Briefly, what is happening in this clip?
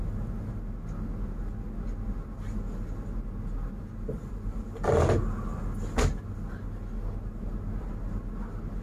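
Furniture and cushions being moved by hand: scattered knocks and thumps over a steady low hum.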